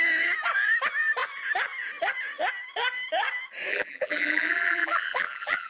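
Loud human laughter: a quick run of short, pitched bursts, each dropping in pitch.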